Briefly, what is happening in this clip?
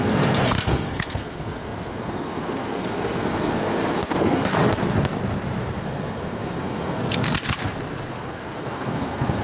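Aerial firework shells bursting: about ten sharp bangs at irregular intervals, some in quick pairs, over a steady rushing noise.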